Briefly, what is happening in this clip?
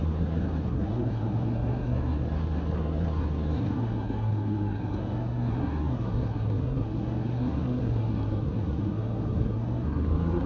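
Yamaha Kodiak 700 ATV's single-cylinder engine running under way on a dirt trail, its pitch rising and falling with the throttle.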